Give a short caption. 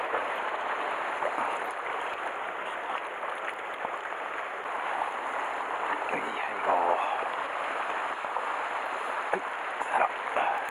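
Surf washing and splashing over shore rocks as a steady hiss of moving seawater.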